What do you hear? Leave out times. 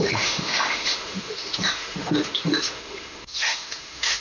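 Sliced onions sizzling in hot oil in a pot.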